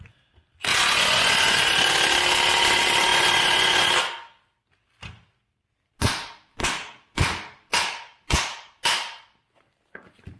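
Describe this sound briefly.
Impact wrench driving the screw of a C-frame ball joint press, pressing a ball joint into a steering knuckle. It runs in three long loud bursts, and in between come about a dozen short, sharp bursts in two quick runs.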